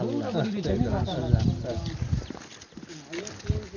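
People talking in a group, voices overlapping.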